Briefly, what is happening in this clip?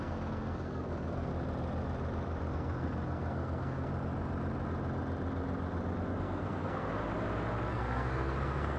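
Paramotor engine and propeller running.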